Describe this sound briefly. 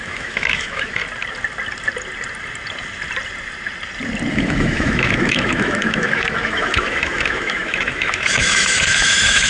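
Scuba diver breathing through a regulator, heard underwater.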